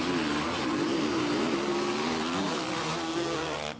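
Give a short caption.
Dirt bike engines revving hard and accelerating through corners, the pitch rising and falling with throttle and gear changes. The sound switches abruptly between different bikes several times.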